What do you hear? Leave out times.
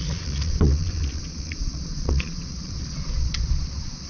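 Outdoor ambience: a steady high insect hum over a low rumble.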